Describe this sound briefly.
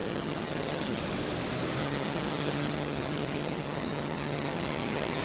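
Steady city-street traffic noise, an even rush with no single event standing out.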